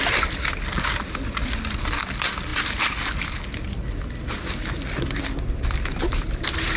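Dry leaves and brush rustling and crackling as someone moves through them, in many irregular small crackles.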